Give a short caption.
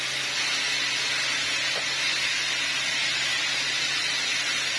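Large sawmill band saw running and ripping teak logs: a constant whirring hiss from the blade cutting wood over a steady low hum from the drive.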